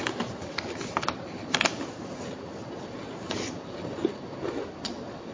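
Scattered crackles and clicks from a plastic biscuit packet being handled, with a crisp tea biscuit being chewed.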